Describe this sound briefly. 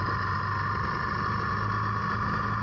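Zontes T350's single-cylinder engine running steadily as the motorcycle rides along at an even pace, with wind noise on the microphone.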